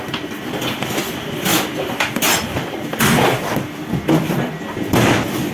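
Dull thuds and knocks of sourdough dough being handled on a stainless steel work table, the loudest a little after five seconds in as a piece of dough is dropped onto the table.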